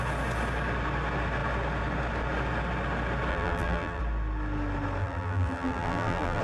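Laser cutter's exhaust fans running with a steady rush of air. About four seconds in, one fan winds down, its hum sliding lower in pitch, while the air noise carries on.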